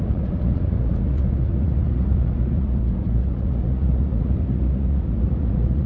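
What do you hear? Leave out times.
Scania R580's V8 diesel engine running steadily under way, heard inside the truck cab.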